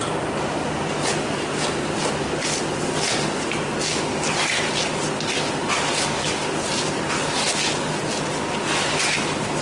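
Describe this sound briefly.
Hands kneading and shaping a ball of bread dough on a silicone baking mat: soft, irregular pats, slaps and rustles, over a faint steady hum.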